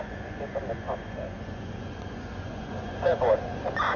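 Steady low rumble of fire apparatus engines running at a fire scene, with short snatches of voices about a second in and again near the end.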